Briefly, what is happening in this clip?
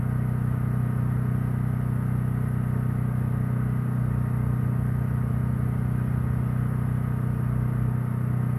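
An engine running steadily, a constant low hum with an even pitch.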